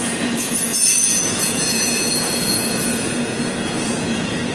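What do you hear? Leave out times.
Double-stack intermodal freight train passing close by: steel wheels rolling and clicking on the rails under the loaded well cars, with a steady high-pitched wheel squeal running throughout.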